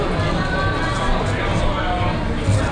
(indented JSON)
{
  "title": "Hualien Station, Taiwan - Station hall",
  "date": "2014-01-18 14:24:00",
  "description": "in the Station hall, Binaural recordings, Zoom H4n+ Soundman OKM II",
  "latitude": "23.99",
  "longitude": "121.60",
  "timezone": "Asia/Taipei"
}